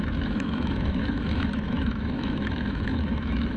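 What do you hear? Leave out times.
Steady, loud wind rumble on the microphone of a camera mounted on a moving road bike's handlebars, with no break in it.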